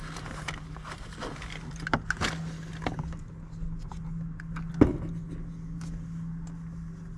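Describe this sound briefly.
Rustling and clicking handling noises with a few sharp knocks.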